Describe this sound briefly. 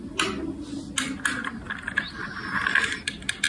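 Small plastic-and-metal clicks and snaps of a diecast model car's hinged doors and trunk lid being worked by hand, about ten sharp clicks at uneven spacing, with short stretches of rubbing and scraping between them.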